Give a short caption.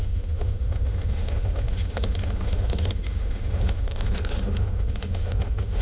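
Wind rumbling on the microphone of a camera riding along on a mountain bike, with many sharp clicks and rattles from the bike running over the rough, stony trail.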